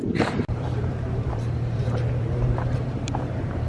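A steady low hum over outdoor background noise, with a few faint taps about half a second apart. It follows a brief laugh near the start.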